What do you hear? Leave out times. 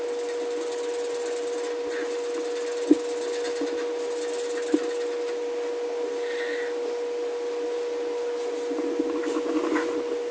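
Felt-tip marker scratching and rubbing on paper on a wooden tabletop as a drawing is inked and filled in, with a few light taps. A steady tone hums underneath.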